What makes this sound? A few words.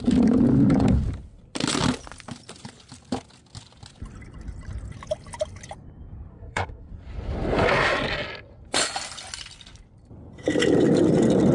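breaking glass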